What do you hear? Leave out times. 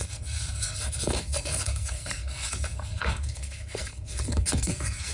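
Paper and plastic kit packaging being handled and unfolded, quiet rustling broken by a few short sharp crinkles and taps.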